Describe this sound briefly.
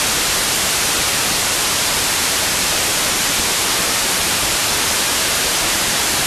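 Loud, steady static hiss, even and unchanging, brightest in the treble, with no speech or other sound through it.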